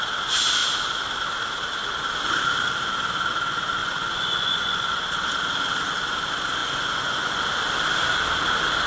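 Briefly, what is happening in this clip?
Motorcycle riding through slow traffic.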